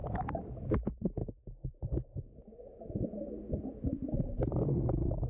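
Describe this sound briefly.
Pool water heard underwater through a submerged action-camera housing: a dull, muffled rumbling and gurgling as the swimmer moves, with many sharp crackling clicks from bubbles and water against the case.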